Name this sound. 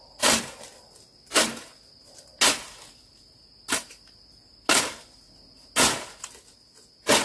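impacts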